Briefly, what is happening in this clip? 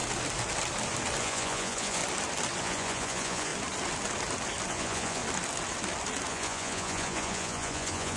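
Steady rain falling, an even hiss.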